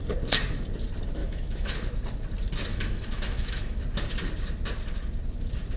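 Scattered knocks and clicks of hand work on a large sliding door's top rail fittings, the sharpest about half a second in, over a steady low rumble.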